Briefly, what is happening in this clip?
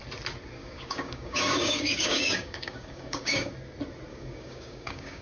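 Toilet auger working in a clogged toilet bowl.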